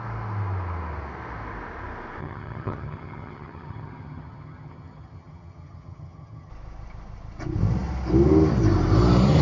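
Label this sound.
car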